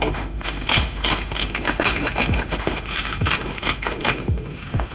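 A string of sharp, irregular clicks and taps, about fifteen in five seconds, from hands and utensils at work seasoning raw salmon fillets on a plate.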